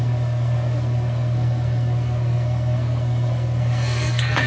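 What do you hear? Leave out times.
Steady low mechanical hum running without change.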